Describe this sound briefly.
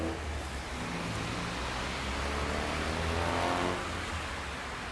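Street traffic.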